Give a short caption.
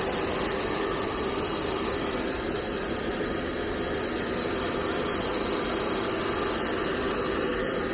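Handheld hair dryer running steadily, blowing hot air close over a wet dog's coat.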